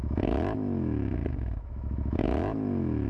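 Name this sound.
motorcycle exhaust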